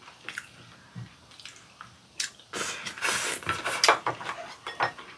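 Close-up eating sounds: spoon and chopsticks clicking against ceramic bowls, with wet chewing and slurping of soup for about a second and a half near the middle.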